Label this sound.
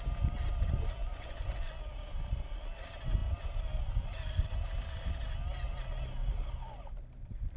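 electric motor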